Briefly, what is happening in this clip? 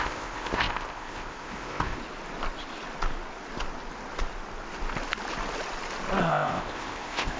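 Shallow creek water rushing over a rocky bed, with irregular splashes and knocks as someone wades through it, and wind buffeting the microphone.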